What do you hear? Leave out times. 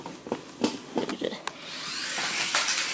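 Air Hogs Hyperactives remote-control stunt car running on a concrete floor.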